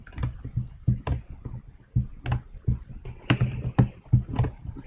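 About ten faint, irregular clicks of a computer mouse and keyboard keys as a computer is being operated.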